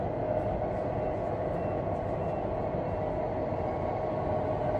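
Radio-controlled scale model trucks driving, a steady mechanical hum with a constant whine over the noise of a busy hall.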